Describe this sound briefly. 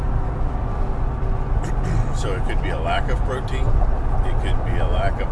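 A man talking.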